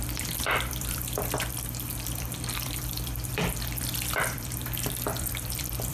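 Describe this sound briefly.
A wooden spoon stirring thick macaroni and cheese with diced chicken in a large ceramic baking dish: wet stirring with irregular sharp knocks of the spoon against the dish, over a steady low hum.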